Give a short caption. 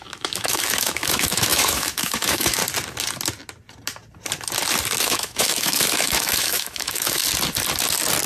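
Crinkly plastic wrapper of a pack of puffed-rice rolls being handled and torn open.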